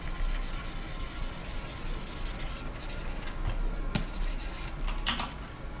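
Stylus of a graphics pen tablet dragging across the drawing surface in faint, continuous strokes as a lettering flourish is drawn, with a few light clicks in the second half.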